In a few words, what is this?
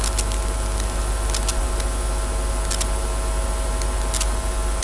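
electrical hum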